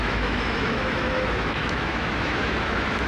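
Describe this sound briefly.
City street traffic noise, steady.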